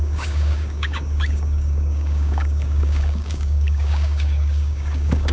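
Movement and handling noises in a fishing kayak: scattered light clicks and short squeaks over a steady low rumble, with a sharper knock near the end.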